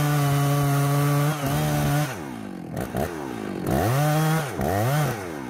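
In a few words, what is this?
chainsaw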